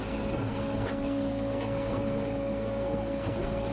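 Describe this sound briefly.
Case 580L Turbo backhoe's four-cylinder turbo diesel running steadily, with a steady high whine over the engine noise.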